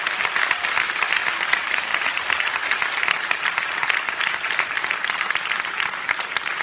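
Audience applauding: dense, even clapping from many hands.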